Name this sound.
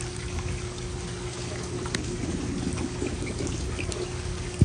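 rain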